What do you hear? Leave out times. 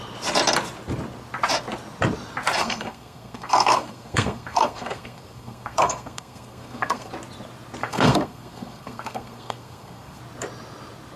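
Repeated creaks and squeaks as the engine is jacked up and down: a floor jack with a block of wood on its plate grinding against the engine, and the ripped rubber of a broken upper transmission mount tearing and flexing. About a dozen separate creaks.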